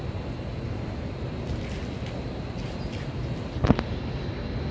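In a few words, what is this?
ambient noise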